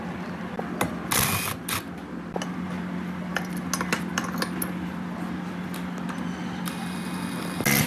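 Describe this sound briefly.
Scattered metallic clicks, clinks and knocks of hand tools and parts as a rusty belt pulley is worked off an air compressor pump's crankshaft with a three-jaw gear puller.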